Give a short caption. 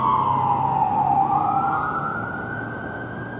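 An emergency vehicle's siren starts with a few short, sharp blasts.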